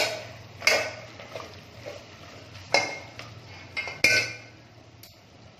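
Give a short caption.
Metal ladle stirring thick, freshly cooked mutton in an aluminium pot.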